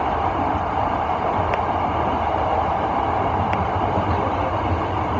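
Electric commuter train running steadily through a subway tunnel, heard from inside the front car: a constant rumble of wheels on rail, with faint clicks about every two seconds.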